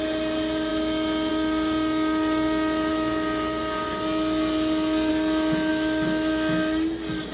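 Compact router spindle on a CNC machine running at high speed and carving into a wooden sign board: a steady high whine over the rush of a dust-collection hose sucking up chips. The whine wavers and dips briefly about six and a half seconds in.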